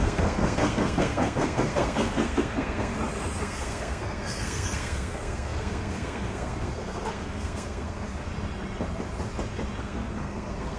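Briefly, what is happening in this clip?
Freight cars of a passing BNSF manifest train (covered hoppers, centerbeam flatcars) rolling by.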